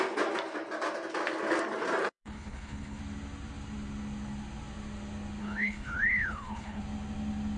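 A human wolf whistle about five and a half seconds in: a short rising note, then a longer note that rises and falls. It sounds over a steady low hum, and it follows a couple of seconds of rushing noise that cuts off abruptly.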